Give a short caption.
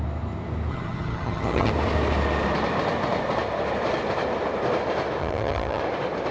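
Diesel train passing at speed, its wheels clattering over the rail joints.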